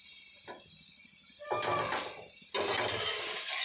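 Flat spatula scraping and pressing a paratha against a tawa: two rough scraping passes in the second half.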